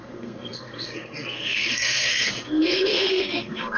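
Heavy breathing: a hissing breath about halfway through, then a breathy exhale with a faint voiced edge.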